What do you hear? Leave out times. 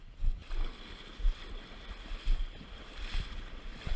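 Legs in waders wading through a shallow, rocky creek.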